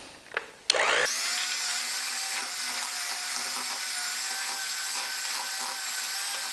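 Electric hand mixer switched on about a second in, then running with a steady whine as its beaters whip cream cheese and sugar in a glass bowl.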